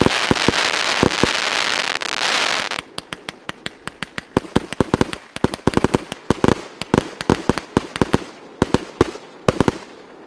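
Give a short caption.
A 300-shot 1.2-inch Piroff fireworks battery firing in quick succession, each shot a sharp bang.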